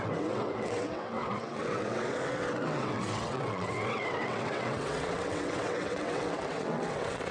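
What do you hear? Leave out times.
Pickup trucks doing burnouts and donuts: engines revving up and down again and again while the rear tires spin and squeal on the pavement.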